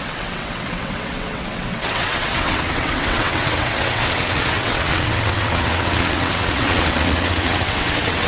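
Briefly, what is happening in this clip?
Steady rain falling on a city street, with car tyres hissing on the wet pavement and engines passing.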